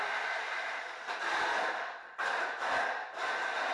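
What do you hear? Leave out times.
Combat robot's electric drive motors and rebuilt gearboxes whining as it drives and turns on a concrete floor, with the wheels rolling on the concrete.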